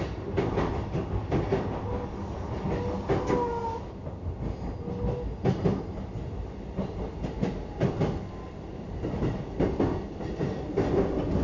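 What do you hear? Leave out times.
Cabin sound of a JR East E233-5000 series electric train running between stations.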